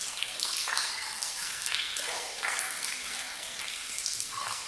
Crugey, France - Drops into the cement mine
Into the wide underground cement mine, drops are falling onto the ground, with a few particular reverb you can hear in near every big mine.
15 June 2017, ~18:00